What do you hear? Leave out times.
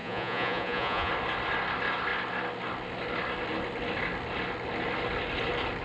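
Motor of a slow-pull test rig running steadily while it pulls a rescue toboggan end to end.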